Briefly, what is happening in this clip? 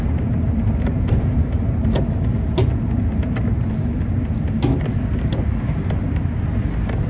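City bus running in traffic, heard from inside.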